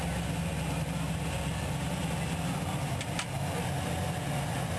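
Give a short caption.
John Deere 8530 tractor's six-cylinder diesel engine heard from inside the cab, running steadily under load while pulling a five-shank subsoiler.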